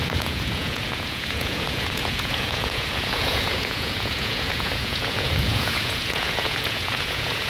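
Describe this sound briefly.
Steady rain falling, with a few sharp taps of drops landing close by, three of them standing out over the patter.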